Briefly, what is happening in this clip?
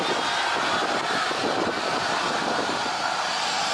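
Boeing 737-900ER's CFM56 turbofan jet engines whining steadily at taxi power.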